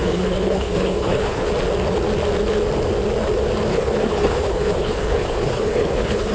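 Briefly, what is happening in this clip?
Mountain bike rolling steadily on spiked tyres: a loud, continuous hum and low rumble, with wind on the microphone.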